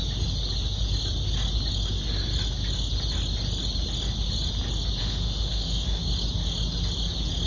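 Crickets chirping in a steady, high-pitched chorus with a faint pulsing.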